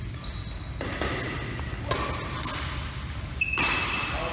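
Badminton rally: rackets strike the shuttlecock in a string of sharp hits, with a brief high squeak about three and a half seconds in, over a steady low hum of the hall.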